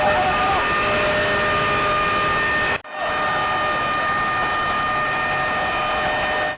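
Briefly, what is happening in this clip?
Field sound of a large fire burning through wooden and tin-roofed structures.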